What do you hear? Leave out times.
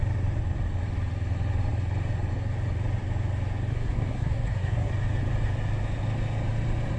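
Honda CB500X's parallel-twin engine running steadily as the motorcycle is ridden along a dirt track, under a constant rush of wind and tyre noise.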